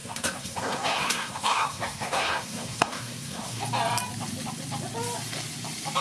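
Chicken gizzard with basil and chili sizzling as it is stir-fried in a wok, a metal spatula scraping and tapping the pan, with one sharp tap about three seconds in. Chickens cluck repeatedly in the background.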